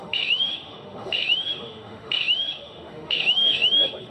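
A high-pitched chirping sound repeating about once a second, each chirp made of a few quick rising sweeps, over a murmur of crowd voices.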